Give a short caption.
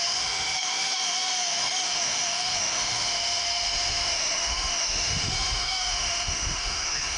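Worx WG322 20V cordless electric chainsaw running continuously as it cuts through a log. The motor's whine wavers slightly in pitch as it works under load.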